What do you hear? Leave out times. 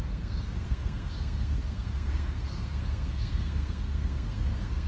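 Outdoor ambience: a steady low rumble with faint, scattered short bird chirps.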